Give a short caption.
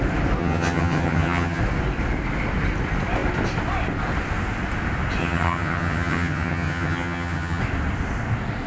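Subway train running at speed through an underground tunnel, heard from inside the front car: a steady, loud rumble of wheels on rail and running gear, with light rail clicks.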